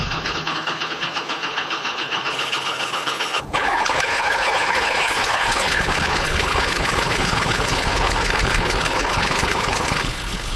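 Audi Q5 3.2 V6 engine being cranked by its starter, with about five or six even pulses a second, then catching about three and a half seconds in and running steadily at a fast idle. This is the engine starting up after its overhaul.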